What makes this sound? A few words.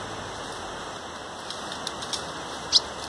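songbird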